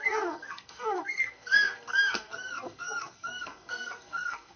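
Newborn puppy squealing and whining in a rapid run of short high-pitched cries, about three a second, each rising and falling, while it is being bottle-fed.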